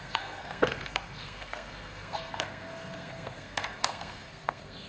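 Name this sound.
rooster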